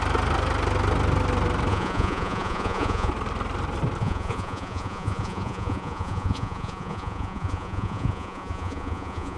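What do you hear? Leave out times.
Ford farm tractor's diesel engine running as the tractor drives away.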